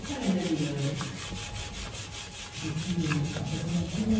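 A plastic cake turntable is turned by hand while the cream filling in a springform pan is smoothed, giving a soft, steady rubbing and scraping.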